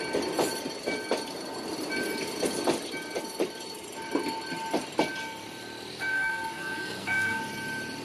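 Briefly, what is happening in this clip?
CSR RC03 electric multiple unit passing at a level crossing.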